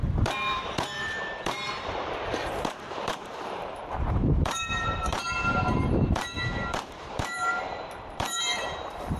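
About fifteen pistol shots, fired in quick pairs and singles, from a pistol fitted with a Grey Guns Lockwood slide kit. Several shots are followed by the ringing of steel targets being hit.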